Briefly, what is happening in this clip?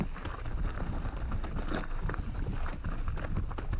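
Mountain bike riding fast down rocky singletrack: a constant clatter and rattle of tyres, chain and frame hitting rocks and gravel, with wind buffeting the microphone.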